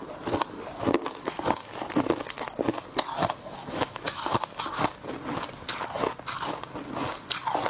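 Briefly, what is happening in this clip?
A person biting and chewing refrozen deep-freezer frost.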